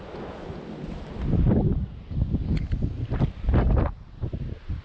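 Gusty wind buffeting the microphone, a low rumbling rush with two stronger gusts in the middle.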